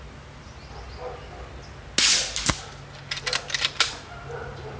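.22 Uragan 2 PCP air rifle, fitted with the AAO upgrade kit, firing a 33-grain Zan slug: one shot about two seconds in, then a sharp crack about half a second later. A quick run of clicks follows as the biathlon cocking handle is worked to load the next slug.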